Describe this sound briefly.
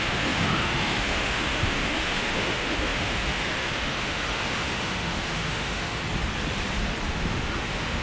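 Ornamental fountain running: a steady rush of water from the fountain jets and the water cascading down tiered stone steps.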